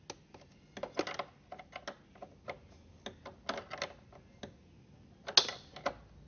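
Irregular light metal clicks from a short 8 mm wrench on the headlight-aim adjuster bolt of a Honda CBR250RR as it is turned a little at a time to the left, lowering the headlight beam. A sharper click comes near the end.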